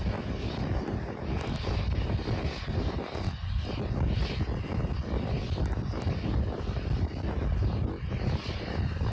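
Starship prototype's Raptor rocket engines firing during ascent: a steady, rough rumble, heaviest in the low end.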